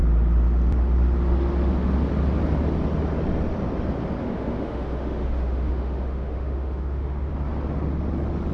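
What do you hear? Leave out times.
Vehicle engine running.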